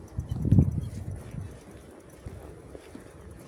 Soundscapes > Nature
Birds from wetland in Bogotá
Sounds from the bird rail on a wetland from Bogotá, Colombia.
birdsounds, noisywind, wildlife